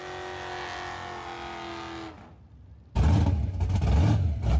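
A van's engine held at high revs through a tyre-smoking burnout, its pitch sagging slightly as it comes off the throttle after about two seconds. After about three seconds a supercharged V8 in a yellow Pontiac Firebird takes over, running loud and uneven with a deep rumble.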